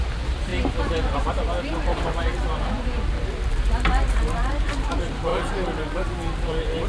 refrath, markplatz, wochenmarkt, stand pütz
morgens im regen unter schirmen, einkäufe und mobilgespräche
soundmap nrw:
social ambiences/ listen to the people - in & outdoor nearfield recordings